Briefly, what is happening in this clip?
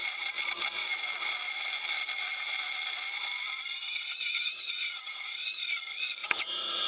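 Old 8 GB hard drive running with its cover off.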